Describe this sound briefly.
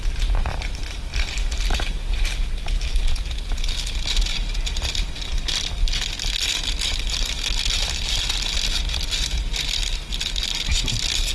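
Plastic snack bags crinkling and rustling as they are handled while stocking a snack vending machine, with scattered light clicks and knocks, over a low steady hum.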